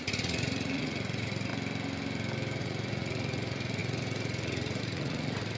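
An engine catches about half a second in, after a few clicks, and runs steadily, then cuts off suddenly near the end.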